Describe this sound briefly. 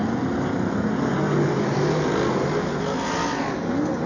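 A pack of BriSCA F1 stock cars racing, their big V8 engines revving and easing off as several cars run together.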